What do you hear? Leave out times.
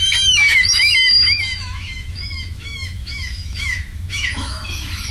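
Many bird-like chirps, whistles and squawks in quick, overlapping succession, like a tree full of birds.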